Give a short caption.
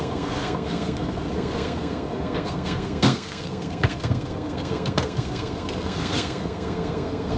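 A rice cooker's metal inner pot being handled and set in place.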